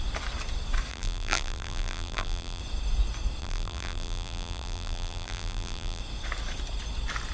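A dog eating leftover fried rice from a dish: scattered small clicks and ticks of mouth and food against the dish, over a steady low hum.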